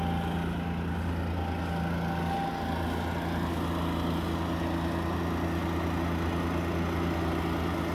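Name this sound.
ride-on mower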